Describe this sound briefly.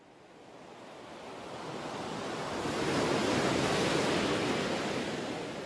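Ocean surf washing onto a sandy beach.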